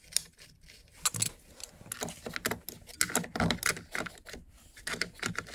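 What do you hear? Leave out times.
Screwdriver work on a geothermal flow center's fittings: several runs of rapid clicks, with scattered scrapes and knocks between.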